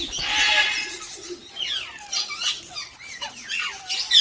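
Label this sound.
parakeet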